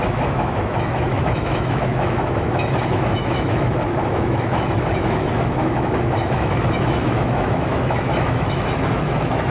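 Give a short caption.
Container wagons of an EF210-hauled freight train rolling past, with a rhythmic clickety-clack of wheels over rail joints and a steady ringing squeal.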